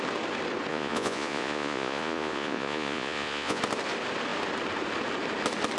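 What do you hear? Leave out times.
Fireworks going off in a continuous barrage: a dense, unbroken crackle with frequent sharp bangs scattered throughout.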